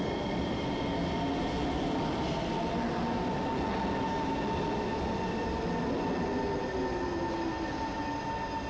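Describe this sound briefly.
C151 MRT train braking into a station.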